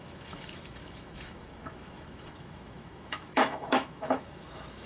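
Close-miked eating sounds of black bean noodles (jjajangmyeon): faint chewing, then three sharp clicks in quick succession about three and a half seconds in.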